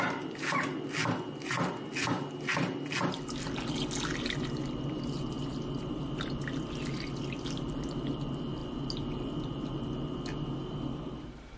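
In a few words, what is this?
knife chopping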